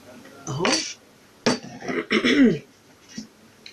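A glass set down on a plastic tray with one sharp knock, about one and a half seconds in, amid a few brief bits of a woman's voice.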